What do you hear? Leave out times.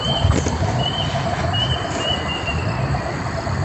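Insect and frog chorus.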